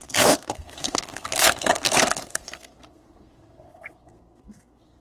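Foil pack wrapper and a stack of trading cards being handled, making several crinkling, sliding rustles in the first three seconds.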